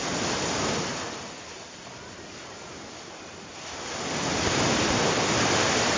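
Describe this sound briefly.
Small waves breaking and washing up a sandy beach.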